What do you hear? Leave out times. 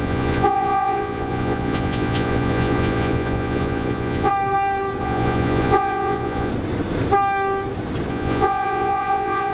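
GE U15C diesel-electric locomotive heard from its cab.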